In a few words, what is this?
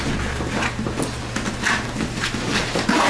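zipper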